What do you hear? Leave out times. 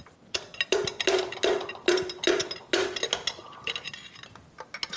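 Repeated sharp metallic clinks and knocks of a long steel socket extension striking the underside of the pistons to pop them out of the cylinder bores of a Yamaha F225 outboard block. Some strikes ring briefly. The knocks come in bursts.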